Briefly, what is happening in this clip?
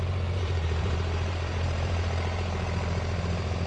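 A Dodge Ram diesel drag truck's engine idling at low speed, a steady deep drone with no revving.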